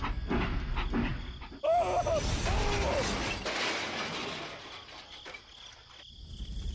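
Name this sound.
train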